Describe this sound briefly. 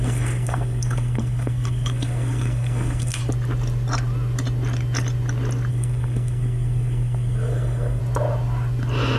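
Close-miked bubble gum chewing: wet smacks, snaps and small pops at an irregular pace.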